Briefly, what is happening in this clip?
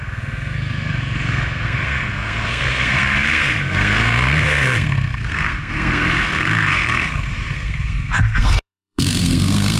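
Enduro dirt bike engines across a run of riding clips. A motorcycle idles.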